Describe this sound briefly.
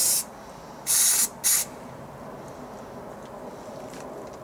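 Aerosol can of paint remover spraying in many short hissing bursts.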